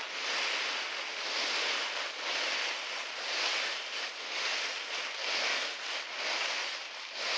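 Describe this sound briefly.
Footsteps shuffling through a thick layer of dry fallen leaves.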